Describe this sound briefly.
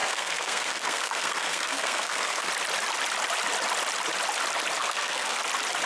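Steady flowing-water ambience like a running stream, an even rushing sound with fine crackles and no breaks.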